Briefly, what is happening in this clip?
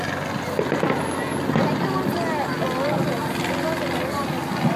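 Fireworks bangs over people chatting.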